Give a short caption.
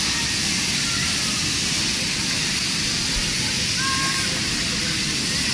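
Steady outdoor background noise: an even hiss over a low rumble.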